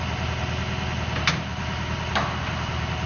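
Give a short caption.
Truck engine idling steadily.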